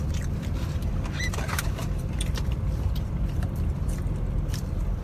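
Steady low rumble of a car's interior, with scattered faint clicks and light rustling from people shifting in their seats.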